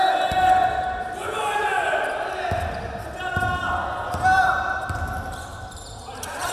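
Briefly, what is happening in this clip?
Basketball being dribbled and bounced on a gym's wooden court, players' voices calling out over it in the echoing hall.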